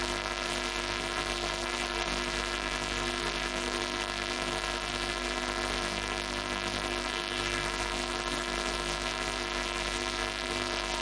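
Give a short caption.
Steady electrical hum of the recording setup: a constant buzz of several steady tones over faint hiss, with a couple of faint clicks.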